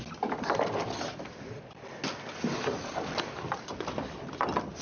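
Timber roof trusses being handled by hand: irregular wooden knocks, clatters and scraping as a truss is dragged and bumped over the other trusses and the top plates.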